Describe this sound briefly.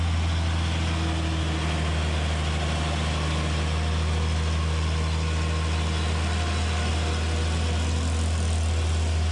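Hino 500 truck's diesel engine running under load as the loaded truck climbs uphill, a steady low drone that grows a little louder as it draws near.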